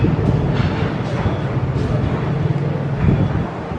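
Busy restaurant dining-room ambience: a steady low mechanical hum under the murmur of other diners' voices, with a few short clinks.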